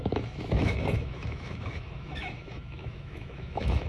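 Rustling, scraping and light taps as a heart-shaped Valentine's candy box is handled and its lid worked open, busiest in the first second and again near the end.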